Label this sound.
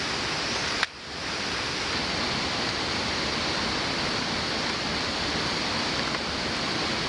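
flowing water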